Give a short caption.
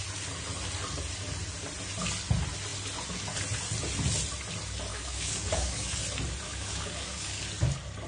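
Kitchen tap running onto ripe plantains in a stainless steel sink as they are rinsed by hand, with splashing and a few knocks.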